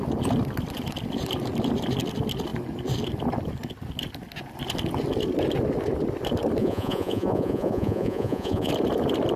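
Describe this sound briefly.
Bicycle rolling over a sandy dirt trail.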